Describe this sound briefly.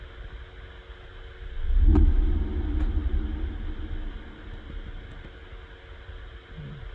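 Sound-design playback of a five-gallon water-jug hit, doubled, pitched down and given sub bass, layered with its own reverse.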